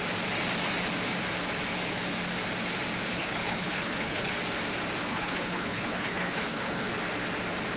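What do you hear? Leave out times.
Plastic film washing line running: a steady drone of motor-driven paddle drums turning in the wash tanks, with a constant low hum and water churning.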